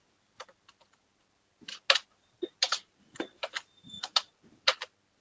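Computer keyboard keystrokes, faint and irregular, as text is typed, a few at the start and a denser run from about one and a half seconds in.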